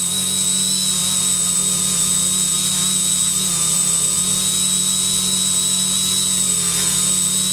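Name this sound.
quadcopter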